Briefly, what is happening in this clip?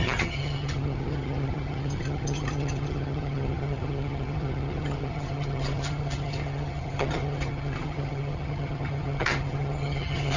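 A vacuum pump running with a steady hum while liquid trickles and drips through a filter.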